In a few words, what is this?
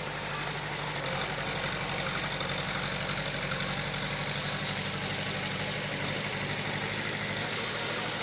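diesel engine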